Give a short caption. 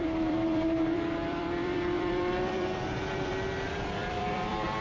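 Dirt-track race car engine at racing speed, heard from inside the car's cockpit, its revs climbing and dropping back several times.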